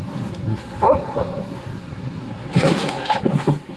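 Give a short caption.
A dog barking repeatedly in short single barks and quick runs of two or three.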